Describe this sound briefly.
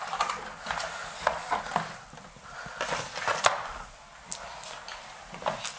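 Cardboard packaging and bagged accessories being handled and set down on a wooden desk: irregular rustling with scattered clicks and knocks.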